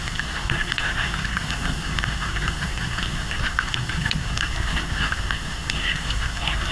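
Distant shouts and calls of footballers during play, with a few sharp ball kicks, the loudest about a second in and another about four seconds in, over a low steady rumble.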